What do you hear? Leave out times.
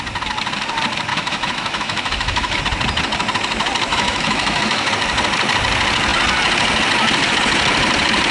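10¼-inch gauge live-steam model of an LB&SCR Stroudley Terrier 0-6-0T tank locomotive chuffing in a fast, even beat as it runs, growing louder as it draws near.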